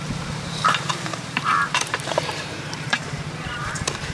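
A knife clicking and scraping against an aluminium steamer plate while steamed stuffed tomatoes are cut open, with one sharper click about three seconds in, over a low steady outdoor hum.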